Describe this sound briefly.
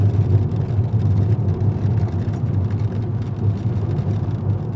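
Steady road and engine rumble of a moving car, heard from inside the cabin.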